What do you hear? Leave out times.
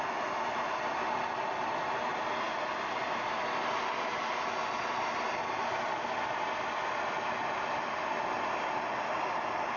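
MAP gas torch flame burning with a steady rushing hiss as it heats the rear differential housing to burn off leftover gear oil before welding.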